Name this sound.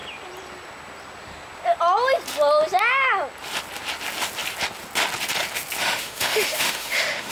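child voice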